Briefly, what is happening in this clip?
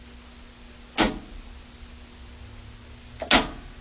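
Circuit breakers in a home electrical panel being snapped off by hand.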